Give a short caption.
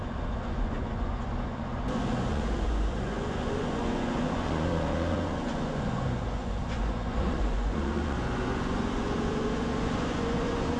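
Diesel bus engine heard from inside the cabin while the bus is on the move, its pitch rising and dropping back several times as it pulls up through the gears, over steady road noise.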